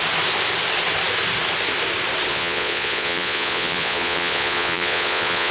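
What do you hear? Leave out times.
HO-scale Roco ÖBB 1044 model locomotive running around the layout: its small electric motor and gearing run steadily, with the wheels rolling on the track.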